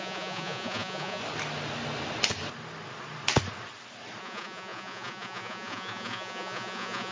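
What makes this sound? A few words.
woodworking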